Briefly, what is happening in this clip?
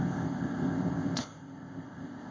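Steel hammer blows at the vise splitting a hot steel bar for a pair of tongs.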